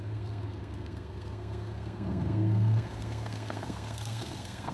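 Jeep Cherokee engine running as the off-road vehicle drives through boggy ground, rising in level for about a second partway through as it pulls harder. A single sharp knock near the end.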